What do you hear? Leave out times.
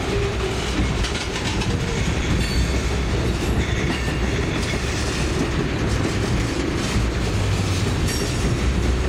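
Tank cars of a Norfolk Southern freight train rolling past close by, their wheels rumbling steadily and clicking over rail joints.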